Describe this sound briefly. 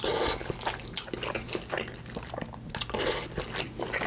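Close-miked eating of instant black bean noodles with spicy tuna: several long wet slurps as mouthfuls of sauce-coated noodles are drawn in from chopsticks.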